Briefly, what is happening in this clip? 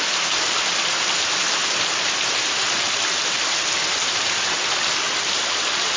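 Steady rain hiss.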